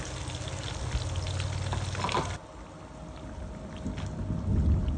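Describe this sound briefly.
Batter-coated salmon belly strips sizzling as they shallow-fry in hot oil in a pan.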